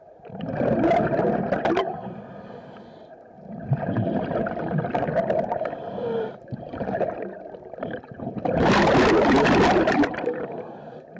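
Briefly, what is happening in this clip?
Scuba breathing through a regulator underwater.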